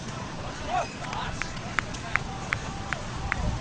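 Beach tennis paddles hitting the ball: five sharp pops in quick succession, each a few tenths of a second apart, in the second half, over background voices.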